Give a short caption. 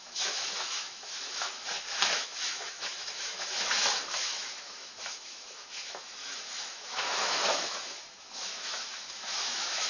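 Rustling of a British Army Gore-Tex bivvy bag's fabric as someone shifts inside it and cinches the hood shut with its paracord drawstring and toggle, coming in irregular swells.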